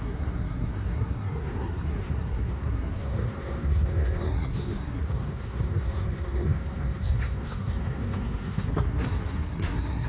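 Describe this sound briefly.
Aerosol spray paint can hissing as paint is sprayed onto a wall.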